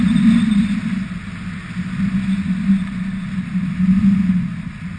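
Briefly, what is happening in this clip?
Wind rushing over an action camera's microphone during a ski descent, with the hiss of skis running on snow.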